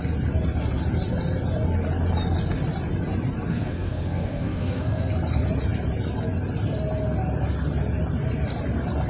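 Steady high-pitched insect drone, with a low rumble underneath.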